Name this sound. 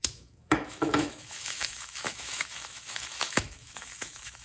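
bubble wrap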